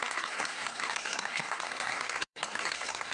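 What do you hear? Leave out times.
Audience applauding, a dense steady patter of many hands clapping.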